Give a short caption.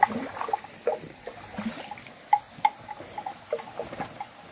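Water buffalo wading and drinking in a shallow stream: a constant run of short, irregular splashes and clicks.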